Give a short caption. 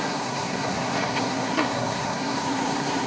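Compressed-air blow gun firing several short blasts of hissing air at a Dyson cordless vacuum's cyclone body, blowing out packed dust.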